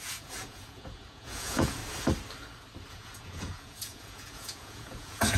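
Handling knocks: two sharp knocks about half a second apart, then a louder knock near the end as a clear plastic case is set down on a wooden desk.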